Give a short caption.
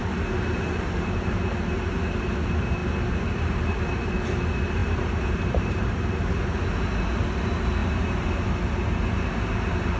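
Steady city street traffic, a low rumble of engines and tyres.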